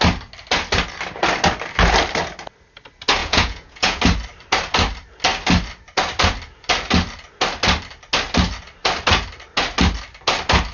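Robot dog's four 3D-printed geared legs stepping in place: a steady run of knocks as the feet land and the back-drivable motor gearboxes take the load, about two to three knocks a second, with a brief pause about two seconds in.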